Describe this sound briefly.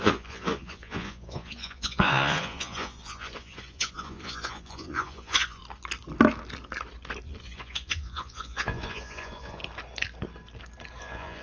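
Close-miked eating: chewing and biting of beef bulgogi and chewy cold noodles, with many small wet mouth clicks.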